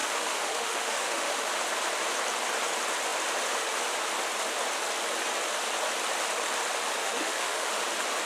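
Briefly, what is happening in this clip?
Small waterfall of the Caribou River: water pouring over stone ledges into a pool, a steady, even rushing splash.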